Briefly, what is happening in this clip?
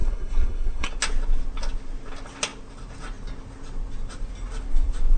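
Nuts being run onto the bolts of a steel battery tray.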